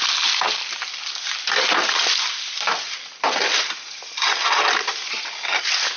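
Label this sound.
compost pouring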